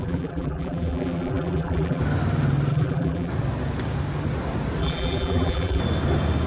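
Steady low rumble of a two-wheeler riding in slow street traffic, engine and road noise with wind on the microphone. A high-pitched horn sounds briefly about five seconds in, and a short horn toot comes near the end.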